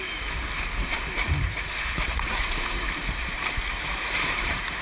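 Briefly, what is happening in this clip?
Whitewater rapids rushing steadily around an inflatable raft, with a low rumble of water against the camera and a few sharp knocks of paddles or hands on the raft.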